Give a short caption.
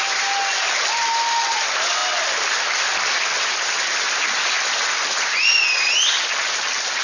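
Audience applauding steadily for a live rock band, with a few high whistles and shouts rising above the clapping.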